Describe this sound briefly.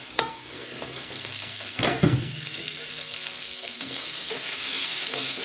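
Vegetables frying in hot oil in a pan, a steady sizzle, with a spoon stirring and scraping against the pan.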